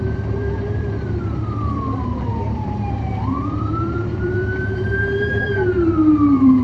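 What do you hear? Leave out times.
The Caterpillar C13 diesel of a 2009 NABI 40-SFW transit bus drones steadily, heard from on board.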